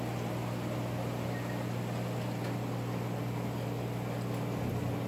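Steady low electric hum with a constant hiss from aquarium filtration and air pumps running in a room full of fish tanks.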